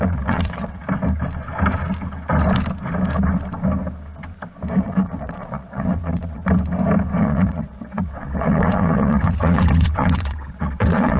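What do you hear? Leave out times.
Small waves lapping and splashing against the hull of a Pro Boat Blackjack 42 RC boat sitting in the shallows, a stream of small irregular splashes and knocks.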